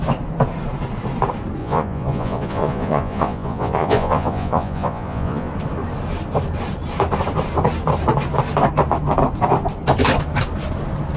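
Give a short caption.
Garment being steamed and handled on a wooden hanger at an upright garment steamer: rubbing and quick clicks of fabric, hanger and steamer head, over a steady low hum.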